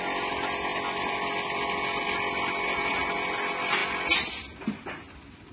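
A steady machine hum at a constant pitch stops abruptly about four seconds in. A brief hiss and a knock follow.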